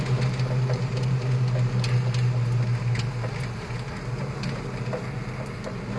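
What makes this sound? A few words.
truck cab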